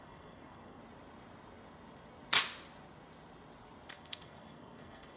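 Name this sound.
air pistol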